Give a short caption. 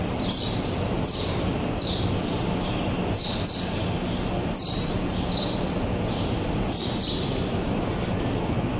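Small birds chirping again and again in short, irregular calls, faint over a low steady hum and the soft background noise of a large open courtyard.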